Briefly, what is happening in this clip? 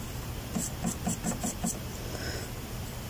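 Small paintbrush dabbing and stroking acrylic paint onto the painting surface.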